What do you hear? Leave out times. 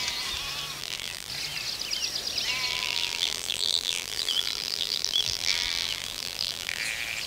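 A flock of sheep being driven across a field, many sheep bleating, often several calls overlapping.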